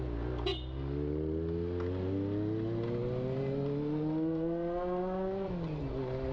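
Honda CB400 motorcycle engine under way, revs climbing slowly for about five seconds, then falling quickly and settling at a steady pitch. There is a sharp click about half a second in.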